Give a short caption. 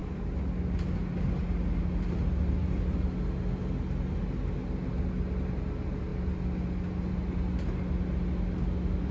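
Scania N270UD Omnicity double-decker bus under way, heard from its upper deck: the 9-litre five-cylinder diesel engine runs with a steady low drone and hum, mixed with road rumble.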